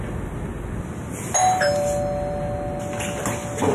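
Two-tone doorbell chime about one and a half seconds in: a higher note, then a lower one, both ringing on. A soft thump follows near the end.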